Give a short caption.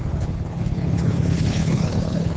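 Motorcycle engine running steadily at cruising speed, heard from the moving bike.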